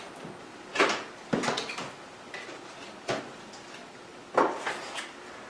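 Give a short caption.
Irregular light taps, clicks and rustles of small picture cards being handled and put back in place.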